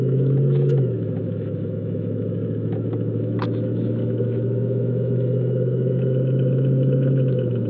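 Car engine running while driving, heard from inside the vehicle, a steady low drone whose pitch drops slightly about half a second in and again near the end.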